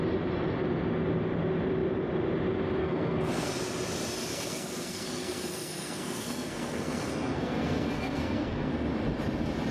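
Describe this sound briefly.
Electric regional multiple unit running along a station platform, its motor whine slowly falling in pitch as it slows.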